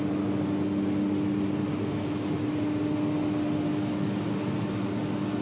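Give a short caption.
HDPE sheet extrusion line running: motors, drives and blowers giving a loud, steady mechanical hum with a steady low tone.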